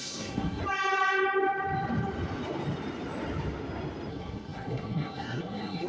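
New York City subway train running past a station platform, its wheels rumbling and clacking on the rails. There is a short hiss at the start, then one horn blast about half a second in that lasts about a second.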